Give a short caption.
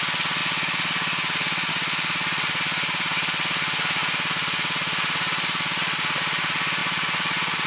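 Weima WM 900 7 hp tiller with rotary tines running steadily, a constant engine noise that does not rise or fall.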